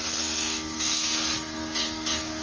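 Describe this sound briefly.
Airbrush makeup gun spraying in short hissing bursts, over the steady electric hum of a Luminess airbrush compressor.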